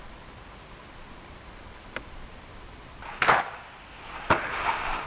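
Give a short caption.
Compound bow shot at a deer.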